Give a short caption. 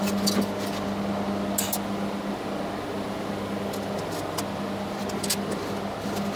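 Steady low hum with scattered clicks and short rustles as a TIG welding torch and its cable are picked up in leather welding gloves and set against the work.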